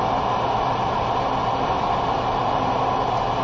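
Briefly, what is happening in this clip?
Steady, unchanging hiss and hum with no events in it: constant background noise on the screen recording's sound track.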